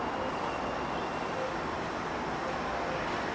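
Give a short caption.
A New York City subway train on the elevated 7 line approaching the station, a steady rolling noise of wheels on the rails that holds at an even level.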